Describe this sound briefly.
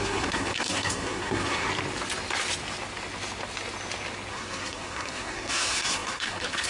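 Curried chickpeas and potatoes simmering in a metal pot while a silicone spatula stirs through them, with liquid sloshing and the spatula now and then knocking and scraping against the pot.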